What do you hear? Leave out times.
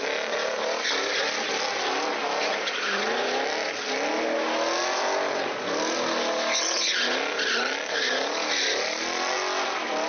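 Car engine revving hard, its pitch rising and falling again and again as the car is thrown through a drift, with tyres screeching on tarmac throughout.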